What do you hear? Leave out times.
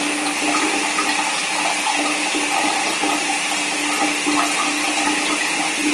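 Shower running.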